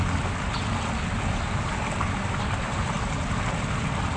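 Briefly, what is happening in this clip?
Steady outdoor ambience.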